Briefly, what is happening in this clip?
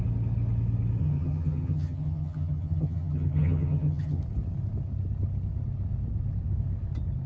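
Fishing boat's engine running steadily with a low hum, water washing along the hull.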